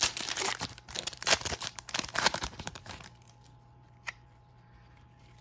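A trading card pack's printed wrapper being torn open and crinkled for about three seconds, then dropping to quiet with a single light click.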